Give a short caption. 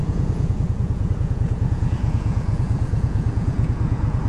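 Motorcycle V-twin engine running while riding on a freeway, with wind rush over the microphone.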